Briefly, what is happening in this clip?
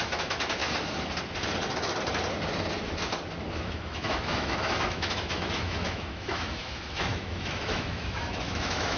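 Freight train of sliding-wall covered wagons rolling past, a steady rumble with the wheels clacking over the rail joints.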